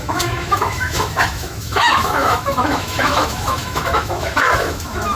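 A flock of local desi chickens calling in their shed: scattered short calls, with louder ones about one and a half seconds in and again near the end.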